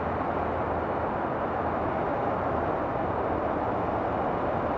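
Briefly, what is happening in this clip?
Distant jet airliner engines running at power: a steady rushing noise that slowly grows louder.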